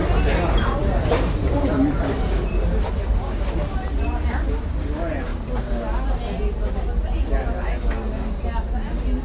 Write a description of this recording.
recorded on night ferry trelleborg - travemuende, august 10 to 11, 2008.